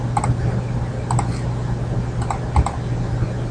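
A computer mouse clicking four times, about a second apart, each click a quick double tick of the button going down and up, over a low steady hum.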